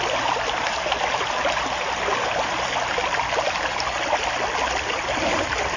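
Shallow stream running steadily over stones, a constant rush of water that cuts off suddenly just before the end.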